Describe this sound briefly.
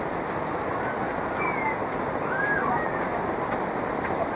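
Heavy rain pouring down steadily: an even, dense hiss of rain hitting the street and the roofs around it.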